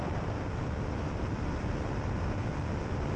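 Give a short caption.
A 2013 KTM 125 Duke's single-cylinder four-stroke engine running at an even cruising speed, heard under heavy wind rushing over the microphone.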